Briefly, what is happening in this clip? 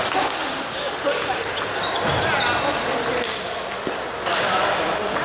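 Table tennis balls clicking off bats and table in a rally, with short ringing pings, over a steady murmur of voices in a reverberant sports hall.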